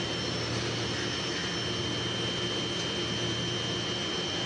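PVC foam board extrusion line running: steady machinery noise with a constant high-pitched whine and a low hum underneath.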